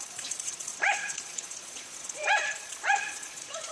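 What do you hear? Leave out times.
Small terrier, a Jack Russell, barking in short, high yaps, about seven of them at uneven intervals.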